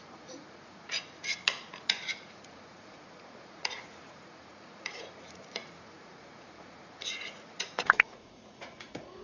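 Metal spoons scraping and clinking on a paper-lined plate as leftover bibimbap rice is scooped up, in scattered clicks and scrapes. About eight seconds in, a louder metallic clunk and rattle with a short ring as an air fryer basket is pulled out.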